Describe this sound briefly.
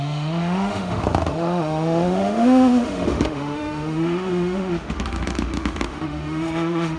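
Car engine revving hard.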